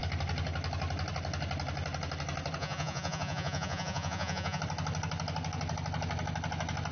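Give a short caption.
A small engine running steadily close by with a rapid, even beat.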